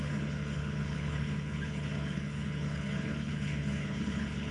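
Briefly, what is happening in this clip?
Motorboat engine running steadily at speed.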